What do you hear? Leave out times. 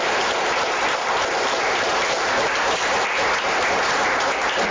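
Audience applauding.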